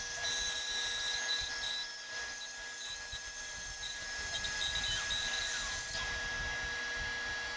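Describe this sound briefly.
Bandsaw running faintly, a steady whine over a light hiss.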